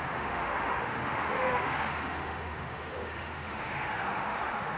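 A passing vehicle's noise swelling and then easing off, over a steady low hum. A few short squeaky sounds come through it.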